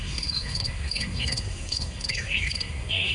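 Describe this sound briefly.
Insects trilling in a fast, steady pulse, with many short bird chirps over it and a low rumble beneath.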